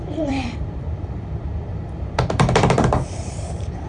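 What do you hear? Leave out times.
Hands slapping and drumming on a wooden table.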